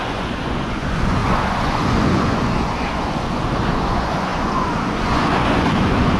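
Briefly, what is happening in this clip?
Sea waves washing onto a sandy beach.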